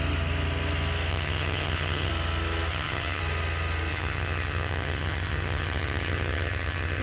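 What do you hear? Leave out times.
Steady mechanical running sound, like an engine or generator idling: a constant low drone with a higher hiss over it, unchanging throughout.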